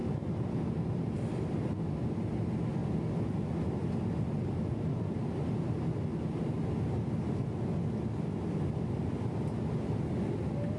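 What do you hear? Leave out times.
Steady, loud jet-airliner cabin noise heard from a window seat of a Boeing 777-300ER in flight: a constant rumble of the GE90 engines and airflow.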